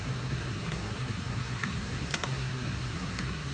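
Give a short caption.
Fried rice and vegetables sizzling in a frying pan while being stirred and tossed, with frequent short clicks and scrapes of the utensils against the pan, over a steady low hum.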